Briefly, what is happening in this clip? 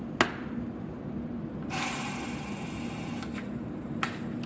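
Hand flaring tool being worked on steel tubing to form a bubble flare.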